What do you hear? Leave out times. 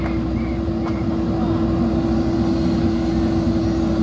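JCB 3DX backhoe loader's diesel engine running steadily as its front loader bucket works the stone pile, with several bursts of rocks clattering and scraping against the steel bucket and tipping into a tractor trolley.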